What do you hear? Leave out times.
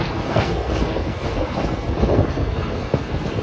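Passenger train running on the rails, with a steady rumble and rattle of wheels over the track.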